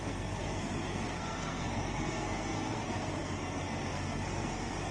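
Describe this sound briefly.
Log truck's diesel engine running steadily, powering the hydraulics of its truck-mounted knuckle-boom log loader as the crane handles logs.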